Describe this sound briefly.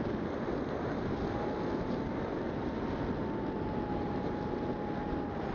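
Electric motor and pusher propeller of a Bixler 1.1 RC plane, picked up by the onboard camera.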